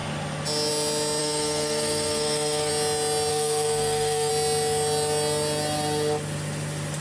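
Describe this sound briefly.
Tsugami CNC turning centre machining brass parts.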